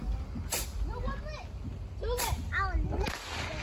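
Consumer fireworks popping: three sharp cracks, the last, about three seconds in, the loudest.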